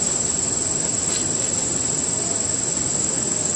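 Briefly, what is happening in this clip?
An insect trilling steadily at a high pitch.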